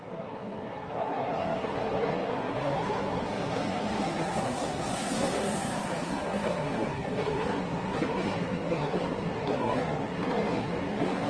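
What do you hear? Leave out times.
Freight train passing close by on elevated track: a steady rumble with a rapid clickety-clack of wheels over rail joints and a few brief high wheel squeals.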